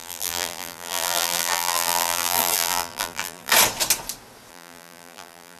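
Knitting machine carriage pushed across the needle bed in one steady swishing pass of about two seconds while knitting a short row, followed by a quick run of sharp clicks.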